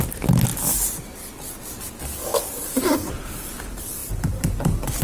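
Cardboard box being handled by hands. A few knocks on it at the start, light scraping and rubbing of the cardboard, a run of soft taps later, and a louder rubbing swish near the end as the box is slid and turned.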